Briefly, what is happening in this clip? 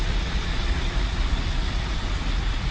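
Tractor-trailer diesel engine running steadily at low revs as the truck creeps along a loading dock.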